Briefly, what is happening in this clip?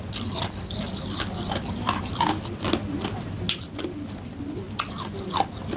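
Ice cubes crunched and chewed in the mouth close to the microphone: an irregular run of crackling crunches. A steady high-pitched whine runs behind.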